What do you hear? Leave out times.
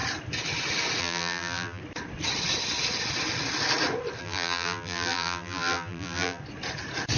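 Hand-held turning chisel cutting a spinning wooden blank on a wood lathe: a continuous scraping hiss of the cut, broken by many brief gaps as the tool lifts off the wood.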